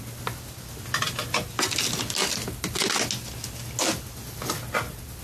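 MRE ration pouches of foil-laminate packaging crinkling and rustling as they are handled and set down on a stainless steel tray, in a few short sharp crackles and taps with quiet between.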